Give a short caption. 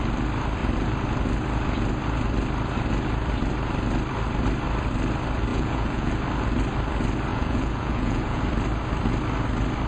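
Small vibratory pile hammer running steadily, vibrating a vinyl sheet pile down into the ground, a loud unbroken mechanical drone with a deep hum.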